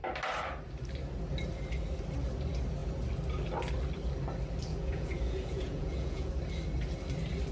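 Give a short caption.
A bowl clinking against a glass mixing bowl as a thick marinade is poured and scraped onto raw chicken.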